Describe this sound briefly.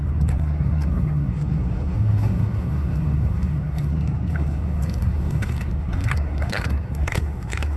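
German Shepherd chewing a raw chicken leg quarter.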